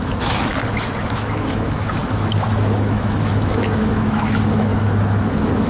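A small splash and water sloshing as a mink slips into shallow pond water to hunt fish, over a steady low motor hum.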